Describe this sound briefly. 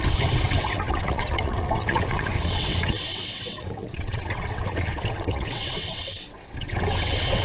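Scuba diver breathing through a regulator underwater.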